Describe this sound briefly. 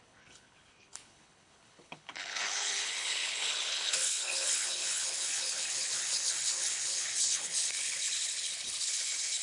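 Angle grinder with an abrasive disc grinding and shaping a block of walnut.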